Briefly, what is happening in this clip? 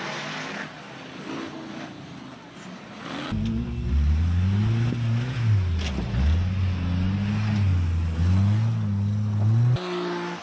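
Ultra4 off-road race cars' engines revving and accelerating hard, the pitch rising and falling, with the sound changing abruptly several times.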